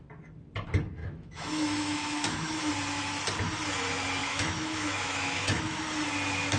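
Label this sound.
expansion tool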